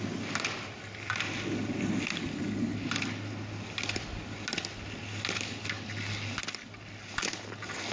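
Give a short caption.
Slalom gates struck by a skier in turn after turn.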